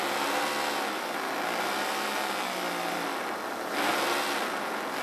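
Toyan FS-V800 nitro-fuelled model V8 engine running, on its first start, with its note wavering up and down slightly. It gets a little louder about three and a half seconds in.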